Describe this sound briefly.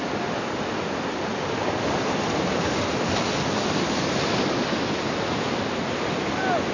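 Ocean surf.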